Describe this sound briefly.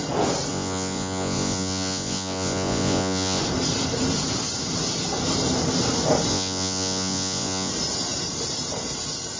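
Loaded narrow-gauge grain hopper wagons rolling past: a steady rumble and high hiss of steel wheels on rail, with a few knocks scattered through.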